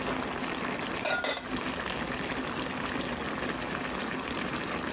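Thick squirrel stew bubbling and sizzling steadily in a wok, with two sharp knocks close together about a second in.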